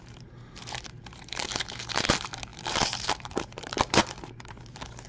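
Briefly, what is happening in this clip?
Foil wrapper of a 2017 Topps Tier One baseball card pack being torn open and crinkled by hand.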